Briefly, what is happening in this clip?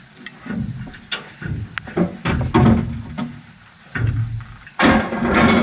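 Scattered metal knocks and clanks from an old Caterpillar forklift's cab door and frame as someone opens the door and climbs into the cab.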